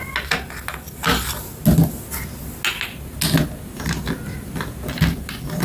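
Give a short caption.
Hard plastic toy pieces clicking and tapping as play vegetables are set on a plastic cutting board and cut apart with a toy knife.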